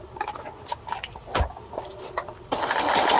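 Electric sewing machine stitching through layered denim: a rapid, even run of stitches that starts a little under three seconds in and carries on to the end. Before it come a few light clicks and a soft knock.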